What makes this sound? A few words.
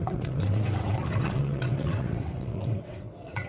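spoon clinking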